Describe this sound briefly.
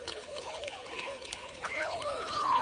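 A group of children chattering.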